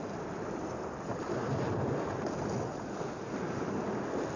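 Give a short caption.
Lake Michigan surf washing onto a sand beach and splashing against old steel sheet pilings at the waterline, a steady wash with two larger waves surging through.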